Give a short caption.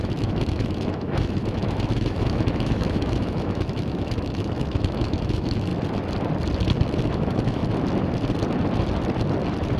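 Mountain bike descending a dirt trail: a steady rush of tyres over the ground and wind on the microphone, with constant small clatters and knocks from the bike over bumps.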